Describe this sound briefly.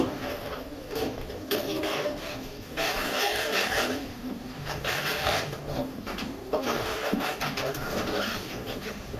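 A metal spoon scraping and stirring in a frying pan, tossing chicken lollipop pieces in a thick red masala, in irregular rasping strokes.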